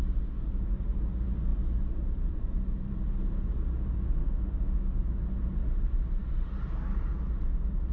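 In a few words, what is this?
car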